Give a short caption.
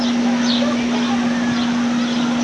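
Small birds chirping repeatedly over an even outdoor background noise.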